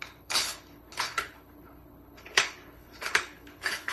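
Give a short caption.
Plastic food containers and bags handled on a kitchen counter: an irregular run of clicks, taps and rustles.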